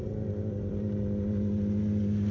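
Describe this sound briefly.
Sport motorcycles riding up the road, their engines running with a steady drone that grows louder as they approach.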